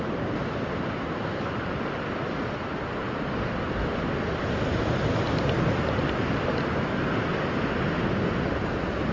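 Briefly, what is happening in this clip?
Steady wind buffeting the microphone over rushing, choppy water: an even noise with no clear engine note.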